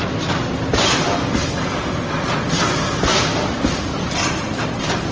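Automatic wire mesh panel welding machine running: its resistance welding head fires across the wires in repeated sharp bursts with thuds, about one a second or a little faster, over a steady mechanical noise.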